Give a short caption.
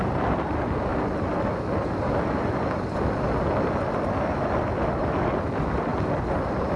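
Wind buffeting the microphone of a moving 80cc bike, over the small engine running steadily at cruising speed.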